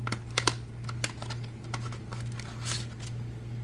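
A small cardboard box being opened by hand and a clear plastic clamshell tray pulled out of it: scattered light clicks and a short rustle of cardboard and plastic, over a steady low hum.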